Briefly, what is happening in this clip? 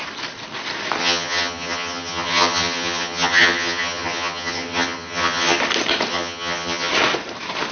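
Plastic infusion bag and fabric pump carrier bag being handled.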